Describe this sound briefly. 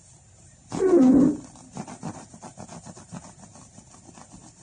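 A cat pawing and scrabbling at a fleece blanket.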